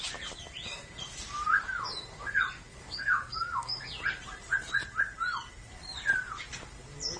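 Caged oriental magpie-robin (kacer) singing: a quick run of short whistled notes, each sliding downward, several a second, with higher chips mixed in.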